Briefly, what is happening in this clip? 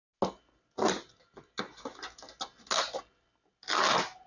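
Cardboard laptop box being handled and opened.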